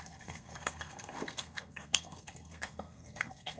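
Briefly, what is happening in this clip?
A dog eating soft rice and chickpeas from a bowl.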